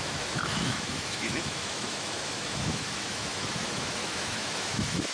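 Steady outdoor background hiss with a fluctuating low rumble on the microphone and a few soft low bumps from handling a glass. The rumble cuts off suddenly near the end.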